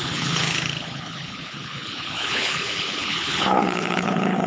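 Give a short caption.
Honda Supra motorcycle's four-stroke single-cylinder engine, fitted with a PWK 32 carburettor on an otherwise stock engine, revving up and down again and again as it is ridden.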